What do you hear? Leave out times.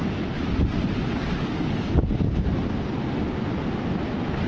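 Heavy storm surf from a passing hurricane breaking and washing up a sand beach at high tide, a dense steady rush of water. Wind buffets the microphone with a constant low rumble.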